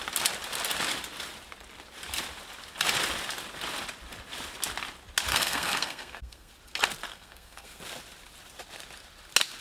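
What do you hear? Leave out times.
Dry sticks, branches and dead leaves crunching and snapping as branches are broken and pulled out of the undergrowth. Irregular rustling crunches with sharp snaps now and then.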